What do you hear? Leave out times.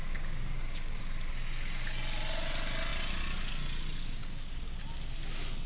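Road and engine noise from inside a moving car, with scattered light clicks and rattles.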